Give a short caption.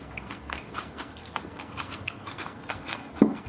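Close-miked eating: crunchy chewing of raw yeolmu (young radish greens) bibimbap, spoons clicking against bowls, and now and then a slurp of cold cucumber soup drunk from the bowl.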